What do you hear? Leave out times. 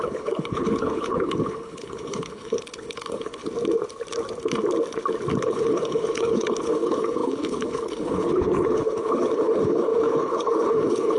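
Water sloshing and gurgling around a ContourRoam2 action camera held underwater, muffled, with irregular swishes as it moves.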